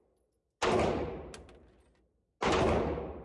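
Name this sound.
pistol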